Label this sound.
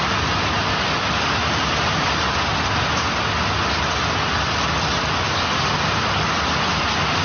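rain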